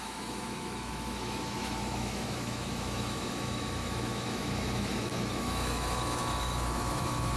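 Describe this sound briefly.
1994 Rheem Imperial Classic XII outdoor air-conditioning condenser running.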